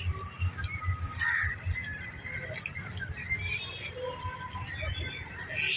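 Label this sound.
eating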